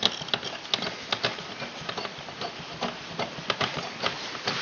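Light, irregular clicks and ticks, several a second, from the Eddystone receiver's tuning gear and metal chassis being handled.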